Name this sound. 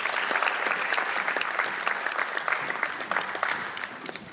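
applause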